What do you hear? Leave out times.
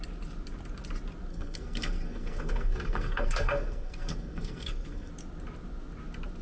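Small clicks and rattles of electrical wires and push-on spade connectors being handled and fitted on an HVAC air handler's control board.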